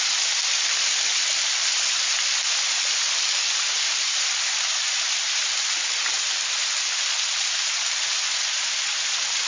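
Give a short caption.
Thin waterfall spilling and splashing down a layered sandstone rock face: a steady hiss of falling water.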